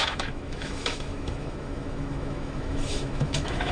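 Steady low hum of a ship's cabin, with a few short clicks and rustles as a phone handset is handled, about once in each of the first three seconds.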